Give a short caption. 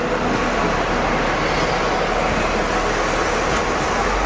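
Hong Kong double-decker electric tram running along street track, heard from on board the upper deck: a steady rattling rumble, with a whine that rises and falls in pitch and a few sharp clicks.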